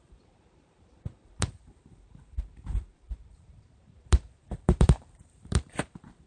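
About a dozen sharp, irregular clicks and knocks over an otherwise very quiet background. They start about a second in and come thickest in a quick cluster near the end.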